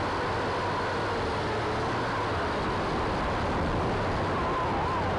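Quadcopter drone's motors and propellers running loud and close to the on-board camera's microphone, a steady buzz with a whine that wavers up and down in pitch.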